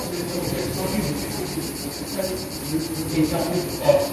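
Steady, high, finely pulsing chirring of insects, with faint voices now and then.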